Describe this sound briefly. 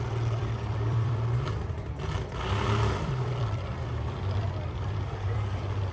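Demolition derby trucks and SUVs running, their engines revving up and falling back in short bursts over a steady low drone.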